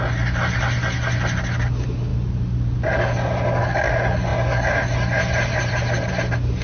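Black Sharpie marker tip scratching over paper in quick short strokes as small circles are drawn and filled in. It goes in two spells, with a pause of about a second between them near the middle. A faint steady low hum sits underneath.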